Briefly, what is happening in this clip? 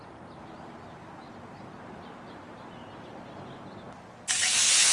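Meat frying in a hot cast-iron skillet.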